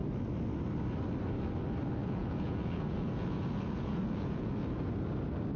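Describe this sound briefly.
Honda Talon 1000R's parallel-twin engine running hard at racing speed, heard from on board amid a loud, steady wash of wind and driving noise.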